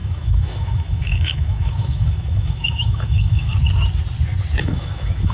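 Short, high bird chirps every second or so over a steady low rumble, with one sharp click about four and a half seconds in.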